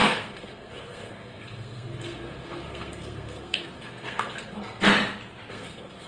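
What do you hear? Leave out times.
Mouth noises of a person eating rice by hand.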